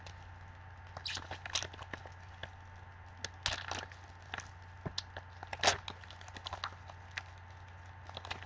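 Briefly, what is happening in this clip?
Foil wrapper of a trading-card pack being torn open and crinkled.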